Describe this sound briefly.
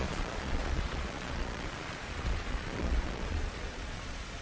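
Heavy rain falling steadily on a wet street.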